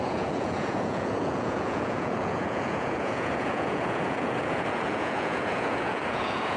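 Ocean surf breaking and washing up the beach in a steady rushing wash, with wind on the microphone.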